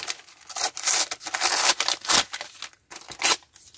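Gift wrapping paper being torn open and crinkled by hand, in a series of short, separate rips and rustles.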